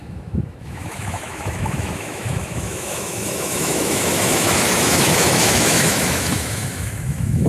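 Small sea waves breaking and washing up the shore, their hiss building to a peak about five seconds in. Wind gusts buffet the microphone at the start and again near the end.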